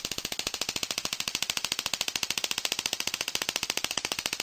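Small spark-gap Tesla coil running: its static spark gap fires in a rapid, even train of sharp cracks, about twenty a second, heard as a steady buzzing crackle.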